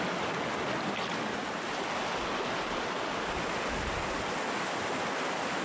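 Small mountain stream running over rocks: a steady rush of water.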